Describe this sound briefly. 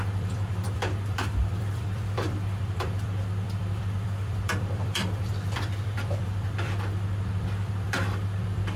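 Irregular light clicks and taps of a utensil against a saucepan as it is stirred on the stove, over a steady low hum.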